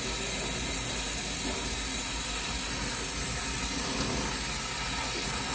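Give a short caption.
Oxy-fuel brazing torch flame hissing steadily as it heats a copper refrigerant line joint at an expansion valve.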